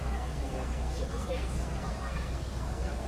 120617 Central Park ambience, kids, voices, running, yelling NYC
Urban park ambience, kids, traffic, Central Park, NYC (2012). Sony M10.
city, kids